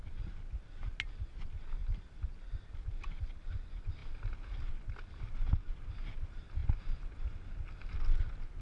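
Mountain bike riding fast down a dirt singletrack: wind buffeting the body-mounted camera microphone over the rumble of the tyres on the trail, with a few sharp knocks and rattles from the bike.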